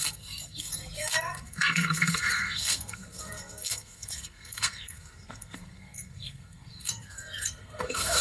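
Bangles clinking with irregular sharp clicks as amaranth stems are cut against an upright blade set in a wooden block.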